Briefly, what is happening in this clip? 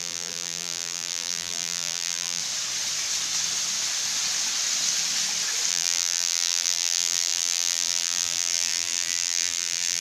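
Small waterfall splashing down a rock wall into a channel.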